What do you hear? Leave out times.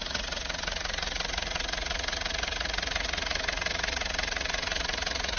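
Fiat Ducato 2.5 TDI four-cylinder turbodiesel idling with a steady diesel clatter, heard up close in the open engine bay.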